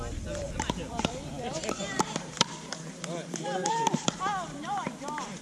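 Pickleball paddles hitting the plastic ball: a quick, irregular run of sharp pocks from play on the courts, mixed with people's voices talking in the background.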